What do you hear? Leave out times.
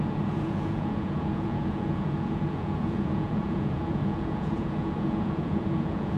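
Tram running at steady speed, heard from inside the car: a steady hum of several held tones over the rumble of wheels on the rails, with a few faint clicks.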